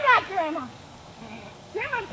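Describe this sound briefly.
A high-pitched voice giving wordless wavering calls in three bursts.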